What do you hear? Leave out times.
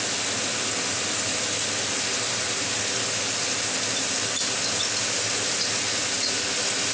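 Masala-coated cauliflower sizzling steadily in a frying pan on a gas flame.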